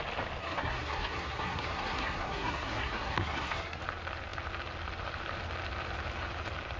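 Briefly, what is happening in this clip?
Soy-glazed lotus root slices bubbling hard in a stainless steel frying pan.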